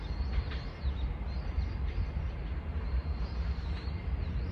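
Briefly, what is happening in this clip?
A passing train dying away into the distance.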